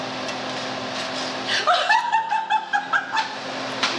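A woman laughing heartily in a quick run of pulsed ha-ha's, starting about two seconds in and lasting about a second and a half, over a steady fan hum.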